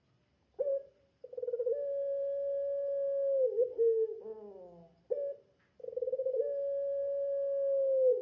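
Puter pelung, a caged ring-necked (Barbary) dove, cooing in a deep voice. A short note comes about half a second in, then a long drawn-out 'kwook' held steady and tailing off in falling notes. Another short note follows, then a second long, steady coo that drops away near the end.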